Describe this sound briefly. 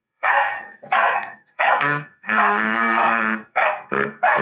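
Dogs barking.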